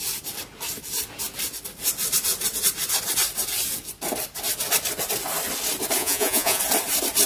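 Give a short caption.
Toothbrush scrubbing a white Nike Air Force 1 trainer with baking soda paste.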